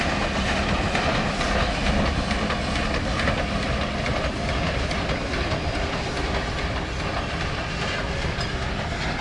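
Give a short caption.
Sumpter Valley Railway's narrow-gauge train rolling along the track.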